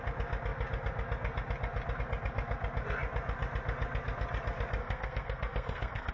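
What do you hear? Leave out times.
Eicher 242 tractor's single-cylinder diesel engine running steadily under load with an even, rapid exhaust beat as it pulls a 16-disc harrow through the soil.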